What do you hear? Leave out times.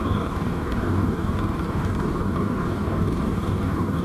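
Light aircraft's engine running steadily at low power, heard from the cockpit, as an UrbanAir Samba XXL lands and rolls out.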